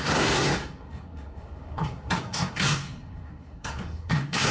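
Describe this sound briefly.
Cordless drill driving screws into a truck grille.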